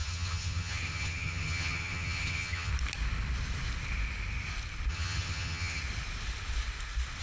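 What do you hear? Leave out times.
Wind rumbling on an action camera's microphone and water rushing past a kiteboard riding across choppy water.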